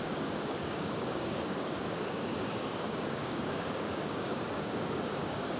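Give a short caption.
Steady rush of river water running over a rocky riffle.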